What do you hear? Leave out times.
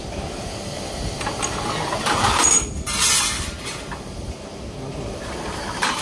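CNC grinding machine for bearing inner rings running with a steady background noise, broken by a few short clinking, hissing bursts.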